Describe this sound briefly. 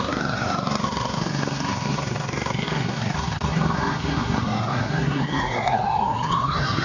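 Sirens on Shriners' mini fire engines wailing, two or more at once, each slowly rising and falling in pitch and out of step with the others, over the steady hum of their small engines.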